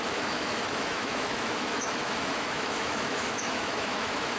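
Steady, even hiss of forest ambience, with two brief high chirps about two seconds and three and a half seconds in.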